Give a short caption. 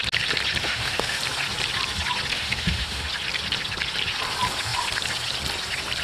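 Hot oil sizzling and crackling in a steel wok as battered pieces of rat meat deep-fry.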